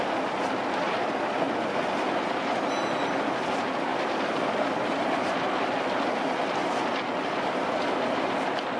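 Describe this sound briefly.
A steady rattling rush of coffee cherries pouring off a metal chute into a bin and being raked.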